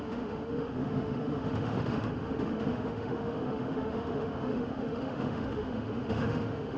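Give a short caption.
Rail motorcar (speeder) riding along the track: a steady engine drone under the rumble of steel wheels on the rails, with a few louder clatters.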